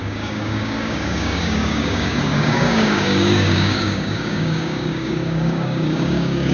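A motor vehicle engine running off-screen, its pitch wavering up and down and its level swelling about halfway through and again near the end.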